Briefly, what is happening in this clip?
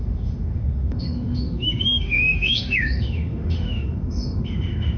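Oriental magpie-robin singing.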